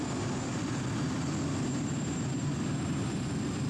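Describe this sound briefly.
Three Isotov TV2-117 helicopter gas turbines of a modified pulling tractor running with a loud, steady jet roar and a high turbine whine.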